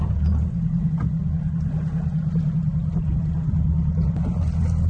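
Boat engine idling steadily in neutral while the anchor is hauled up. The low hum shifts slightly in pitch about a second in.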